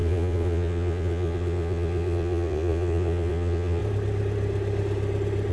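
Land Rover Freelander 1.8 K-series four-cylinder petrol engine idling with a steady hum. The idle is described as lumpy, a fault being traced to the camshaft position sensor (code P0340).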